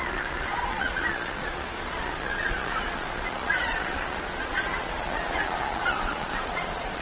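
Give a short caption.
Geese honking.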